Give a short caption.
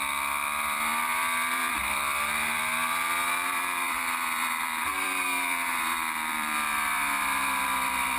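Ducati Panigale V4's V4 engine under hard track riding, revs climbing and dropping sharply through the gears.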